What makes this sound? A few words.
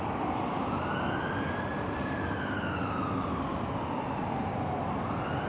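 siren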